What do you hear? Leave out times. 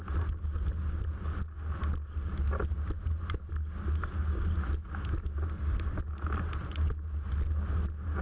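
Wind buffeting the microphone of a mast-mounted GoPro on a windsurfer under way: a heavy, steady rumble. Irregular sharp clicks and knocks come from the board and rig on the chop.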